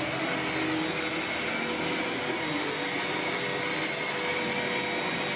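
Sirena water-filtration vacuum cleaner running with its power nozzle pushed over a rug: a steady whir with a constant whine on top.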